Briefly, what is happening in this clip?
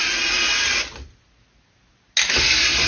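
LEGO EV3 robot's motors and plastic gears whirring as it drives and tilts its colour-sensor trap to dump a marble.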